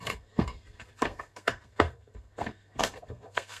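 Hand-cranked manual die-cutting machine rolling a sandwich of cutting plates and dies through its rollers, giving a run of short clicks about three a second as the handle turns.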